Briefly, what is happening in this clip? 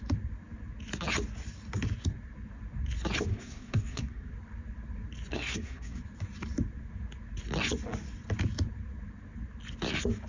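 Tarot cards being slid one at a time off a deck held in the hand.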